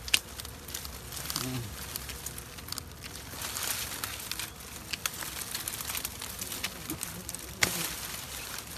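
Dry twigs, stems and leaves rustling and crackling as hands push and pull through dense brush, with scattered sharp snaps and clicks of breaking twigs.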